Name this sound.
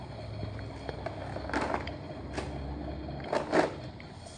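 toy dishes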